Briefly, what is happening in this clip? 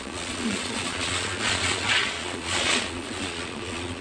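A large plastic bag rustling and crinkling as hands dig through it, in uneven swells.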